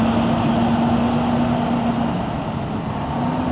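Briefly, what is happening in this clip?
Diesel engine of a Peterbilt 320 garbage truck running at a steady raised speed while the Leach 2R III rear loader works.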